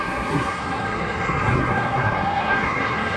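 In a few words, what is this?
ambulance siren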